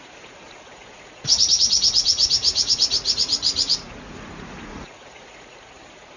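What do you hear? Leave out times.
Male flamboyan bird singing.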